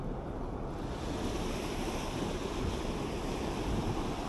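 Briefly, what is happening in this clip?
Steady rush of whitewater river rapids.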